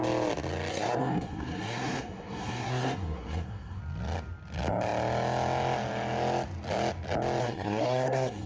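Monster truck engine revving hard again and again, its pitch swooping up and down in quick arcs. There is a longer held high rev about five seconds in.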